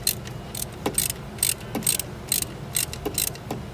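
Ratchet wrench clicking in short runs, about two a second, with a few duller knocks from the tool, as a bolt is turned to adjust the serpentine belt's tension.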